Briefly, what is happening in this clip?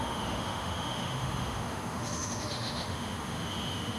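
Rural outdoor ambience: a chirping call repeating in short trilled phrases throughout, with the low rumble of distant traffic coming and going. A couple of brief high bird chirps stand out.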